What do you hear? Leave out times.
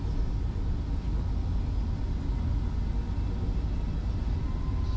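MRT Line 3 light-rail train running, heard from inside the car.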